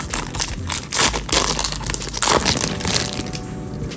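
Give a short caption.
Foil booster-pack wrapper crinkling and tearing as it is opened by hand.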